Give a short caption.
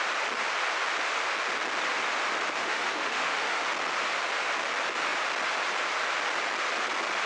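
Sandan Falls, a three-tiered waterfall, running: a loud, steady rush of falling water that does not change.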